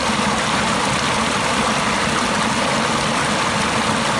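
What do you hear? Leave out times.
A small stream cascading over mossy boulders into a pool: a steady rush of splashing, churning water.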